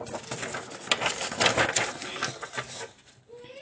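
A large sheet of paper being handled and swung about, rustling and crackling for about three seconds. Near the end a faint, drawn-out wavering tone begins.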